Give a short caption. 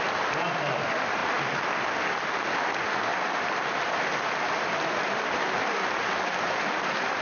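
Audience applauding: dense, steady clapping filling a large hall.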